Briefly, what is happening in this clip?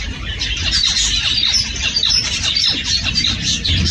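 Aviary zebra finches chirping.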